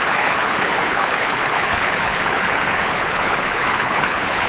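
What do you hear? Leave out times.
Applause, continuous and even with no breaks.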